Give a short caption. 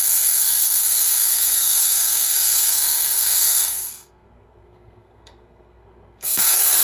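Plasma cutter torch hissing steadily as it cuts a circle in sheet steel.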